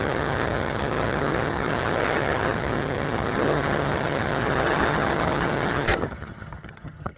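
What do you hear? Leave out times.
Airflow rushing over the onboard camera's microphone as a Mijet slope-soaring glider flies.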